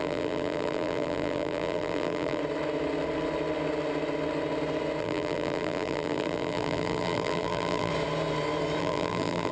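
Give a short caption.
A quadcopter's electric motors and propellers run with a steady hum of several tones, heard from the GoPro mounted on the craft.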